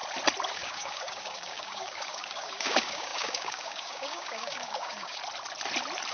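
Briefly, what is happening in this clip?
Water pouring and trickling steadily into a tarp-lined tank of live fish.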